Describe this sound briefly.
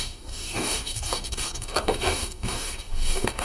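Hands rubbing and pressing sticker paper down over the edge of a chipboard planner cover, making irregular paper rustles and scrapes.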